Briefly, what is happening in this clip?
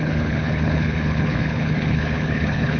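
Diesel engine of a hydraulically driven tracked amphibious crawler running steadily as it drives across sand.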